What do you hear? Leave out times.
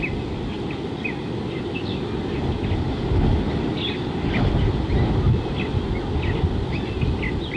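Many birds chirping and calling in short, scattered notes, with irregular low gusts of wind noise rumbling on the microphone.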